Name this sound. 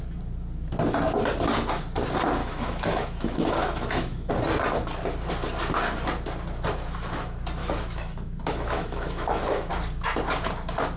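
plastic wrapper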